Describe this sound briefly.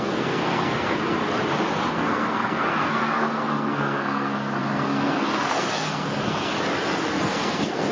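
A heavy truck's engine running steadily close by, over the noise of road traffic.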